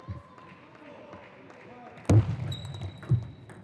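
Table tennis ball struck by bats and bouncing on the table during a serve and the opening strokes of a rally in a large hall. The loudest is a sharp crack with a low thud under it about two and a quarter seconds in, and another crack follows about a second later.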